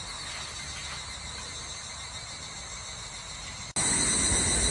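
Steady high-pitched chirring of insects in summer grass and trees, faint at first. About three and a half seconds in it cuts abruptly to a louder take of the same chorus with a low rumble underneath.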